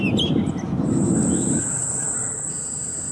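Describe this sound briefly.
Northern mockingbird singing in short phrases, each repeated several times, some sweeping sharply upward.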